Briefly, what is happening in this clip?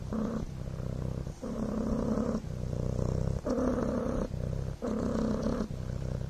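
Devon Rex kitten purring steadily, the purr swelling and dipping in an even rhythm with each breath in and out.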